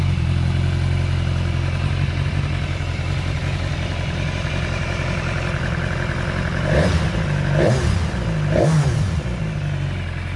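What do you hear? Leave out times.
BMW S1000XR's inline-four engine idling steadily.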